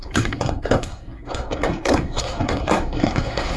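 Plastic shrink wrap crinkling and tearing off a sealed trading-card hobby box, with a run of sharp cardboard clicks and taps as the box is opened and its small boxed packs are handled. The loudest click comes right at the start.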